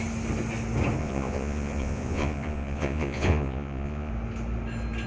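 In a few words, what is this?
electric train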